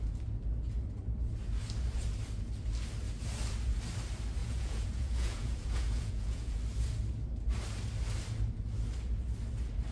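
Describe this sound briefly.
A thin fabric bike cover rustling and crinkling in irregular bursts as it is pulled and tugged over a bicycle, over a steady low rumble.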